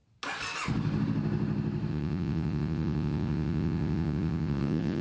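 Honda motorcycle engine started on the electric starter: a brief crank, then it catches just under a second in and settles into a steady idle. It starts from the start button on the freshly rewired right-hand handlebar switch.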